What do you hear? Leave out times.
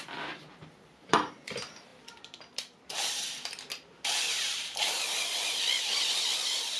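Steel drill bits clicking and rattling as they are picked out of a plastic bit case and handled, with sharp knocks in quick succession.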